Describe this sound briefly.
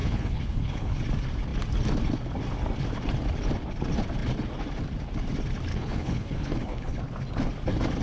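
Honda CR500 two-stroke dirt bike engine running as the bike is ridden along a single-track trail.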